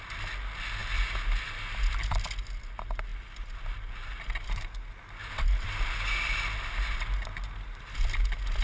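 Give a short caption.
Wind rumbling over a helmet-mounted GoPro's microphone as a downhill mountain bike runs fast down a dirt and gravel trail, with tyre crunch and rattles and knocks of the bike over bumps.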